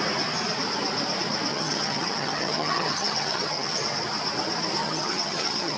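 Steady, high-pitched chorus of insects, unbroken throughout, with one short click about three seconds in.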